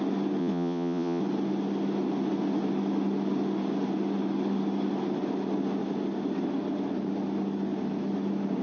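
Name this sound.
drilling rig engine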